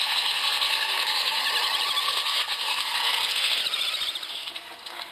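High-pitched whine of a radio-controlled scale crawler's 55-turn motor and Stampede gearbox as it drives close by, fading sharply about four seconds in as it moves away.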